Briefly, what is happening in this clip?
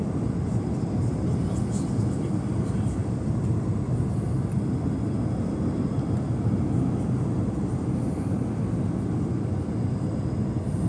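Steady low rumble of cabin noise inside an Airbus A220 in flight, the mix of airflow over the fuselage and its Pratt & Whitney PW1500G geared turbofan engines heard from a window seat beside the wing, as the airliner descends toward landing.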